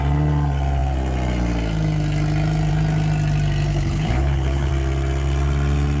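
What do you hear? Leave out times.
Off-road 4x4's engine climbing a steep dirt bank, revving up and down again and again as the driver works the throttle.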